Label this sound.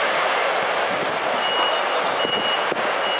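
surf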